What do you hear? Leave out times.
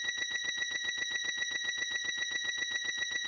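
A boy's shrill squeal, looped into one unbroken high-pitched tone at a fixed pitch and steady loudness, with no breaths or breaks.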